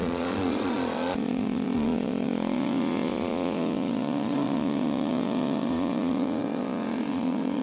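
Motorcycle engine running steadily at riding speed, its pitch drifting a little up and down as the throttle changes.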